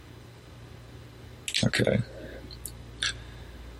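Mostly near silence, broken by a short spoken "okay" just before the middle and a few faint, brief clicks of a computer mouse in the second half.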